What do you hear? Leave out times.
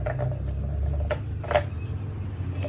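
Plastic cat ball tower clicking and knocking as kittens bat its balls around the tracks.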